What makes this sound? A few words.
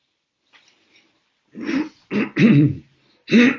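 throat clearing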